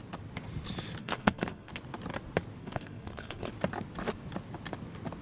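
Scattered light clicks and taps from handling gear, irregular and unevenly spaced, over a steady background hiss.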